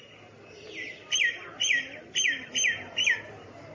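A myna calling: a quick series of about five loud, short whistled notes, each sliding downward in pitch, about two a second, beginning just over a second in.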